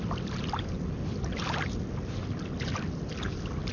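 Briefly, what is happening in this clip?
Small wavelets lapping on a sandy beach at the edge of a calm sea: many small, irregular splashes and trickles over a steady low rumble.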